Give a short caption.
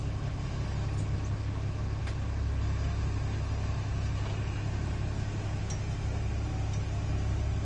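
Steady low drone of a fishing boat's engine idling, with a few faint clicks now and then.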